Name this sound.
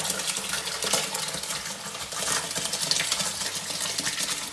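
liquid pouring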